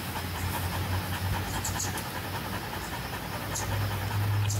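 Yellow Labrador retriever panting softly, with a low steady hum in the background that swells about four seconds in.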